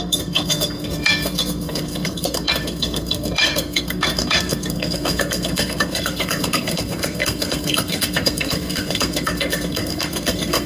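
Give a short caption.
A silicone-coated balloon whisk beating egg yolks in a glass bowl: rapid, continuous clicking and tapping against the glass.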